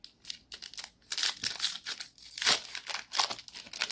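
Foil trading-card pack wrapper crinkling and tearing as it is pulled open by hand: a quick run of crackles.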